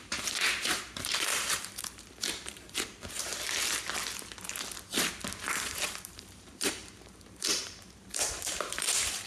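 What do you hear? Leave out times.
Hands squeezing, stretching and kneading thick pink slime dotted with foam beads, giving runs of irregular clicking and popping.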